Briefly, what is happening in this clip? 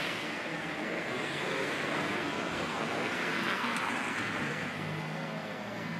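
Street traffic noise: a steady road hum.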